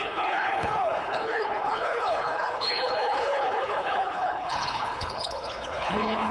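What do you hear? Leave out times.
Gym game sound from a basketball game.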